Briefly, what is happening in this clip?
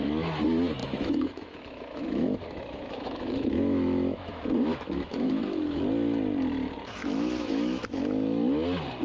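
Off-road dirt bike engine revving up and down over and over as it picks its way over rough, rocky ground.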